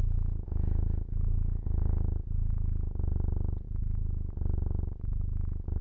Sound effects > Animals
cat purring, close
cat, purr, purring